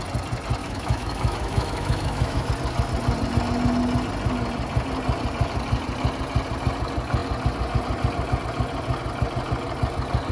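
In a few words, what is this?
motorcycle engine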